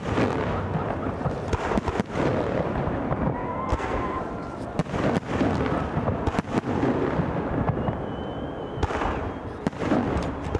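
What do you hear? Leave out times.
Fireworks display: aerial shells bursting one after another in a dense, irregular string of bangs with no real pause.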